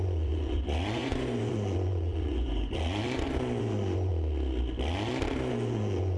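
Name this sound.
car exhaust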